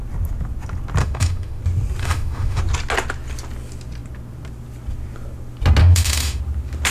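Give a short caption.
Irregular small plastic clicks and taps from handling a membrane keyboard's plastic case, parts and screws during disassembly.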